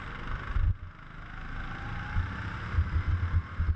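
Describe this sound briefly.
Go-kart engine running hard on the lap, its pitch rising and falling as the kart accelerates out of corners and slows into them, with the sound dropping away briefly a few times. Wind buffets the onboard microphone underneath.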